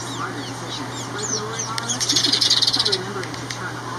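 House sparrows chirping, then a loud, harsh, rapid chatter lasting about a second from about halfway through.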